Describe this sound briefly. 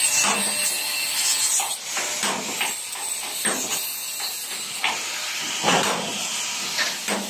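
Steel fabrication work on a gate frame, most likely arc welding: a steady, high crackling hiss with irregular short pops and knocks throughout.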